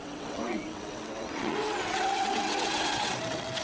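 Fast-electric RC rigger hydroplane running flat out on open water: a steady high motor whine with the hiss of spray, which swells about one and a half seconds in as the boat comes closer.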